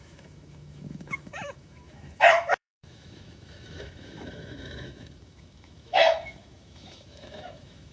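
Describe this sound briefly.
Three-week-old miniature dachshund puppies whimpering and squeaking: a handful of short, high calls spread through.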